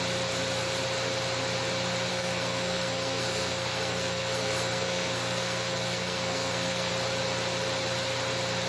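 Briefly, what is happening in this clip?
Steady background hum with a constant mid-pitched tone that does not change.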